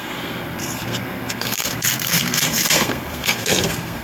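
Trading-card pack wrapper crinkling and tearing as the pack is opened: a quiet start, then a quick run of sharp crackles from under two seconds in.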